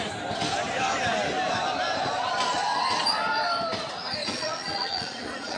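Passenger train coach rolling slowly past on the track, a dense run of knocks and clatter, mixed with a crowd of men's voices calling out close by.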